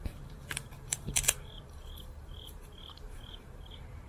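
A cricket chirping outdoors in short, evenly spaced high chirps, about two a second, starting about two seconds in. Before that, a few sharp clicks and crackles.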